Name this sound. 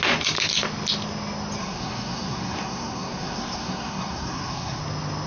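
pebbles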